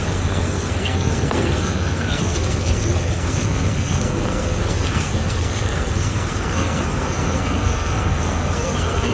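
Insects singing: a steady high-pitched trill with a regular pulse, over a low steady hum.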